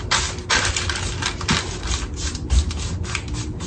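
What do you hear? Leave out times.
Parchment paper crinkling and rustling under hands pressing flat a sticky dough beneath it on a baking sheet: faint, irregular little crackles and ticks.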